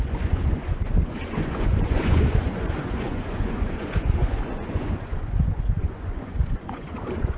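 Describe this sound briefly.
Creek water rushing around a packraft through a shallow riffle, with wind buffeting the action camera's microphone.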